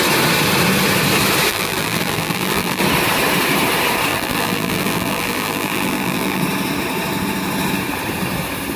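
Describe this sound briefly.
Kubota rice combine harvester running as it cuts and threshes rice, its diesel engine and threshing gear making a steady, loud mechanical din.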